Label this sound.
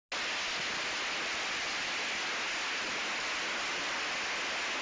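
static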